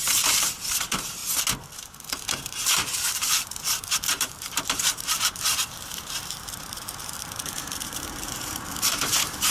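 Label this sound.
pizza peel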